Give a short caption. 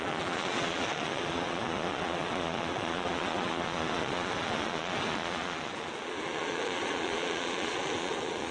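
Steady rushing of ocean surf with some wind, swelling and easing slightly.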